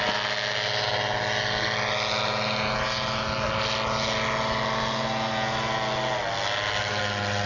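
Paramotor trike flying overhead: a two-stroke Simonini 200 cc engine driving a 125 cm propeller makes a continuous buzz. The buzz wavers in pitch, dips briefly about two-thirds of the way through, then climbs again.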